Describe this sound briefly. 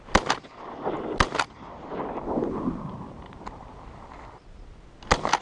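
Shotgun shots at ducks.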